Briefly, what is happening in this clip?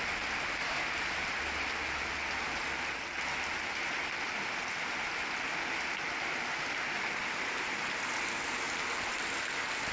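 Heavy rain falling steadily on puddles and a muddy dirt lane, an even, unbroken hiss of drops splashing.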